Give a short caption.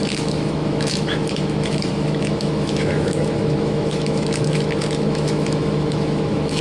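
A plastic trading-card pack wrapper being worked open by hand, crinkling and crackling in many small irregular bursts.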